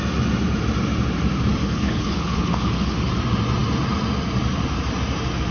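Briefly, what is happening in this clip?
Diesel engines of Caterpillar hydraulic excavators running steadily under working load, a low rumble.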